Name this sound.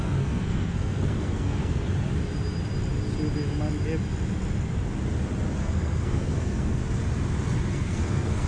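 traffic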